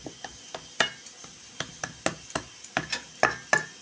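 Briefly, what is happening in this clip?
A flat steel spatula spreading and patting down thick besan barfi mixture in a steel plate.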